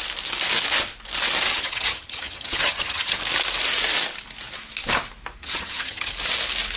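Clear plastic bag crinkling and rustling in irregular bursts as hands open it and pull a jersey out. It quietens for a moment a little past the middle, then picks up again.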